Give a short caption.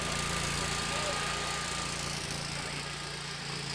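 Lincoln Electric Ranger 250 engine-driven welder's engine starting on choke and running steadily.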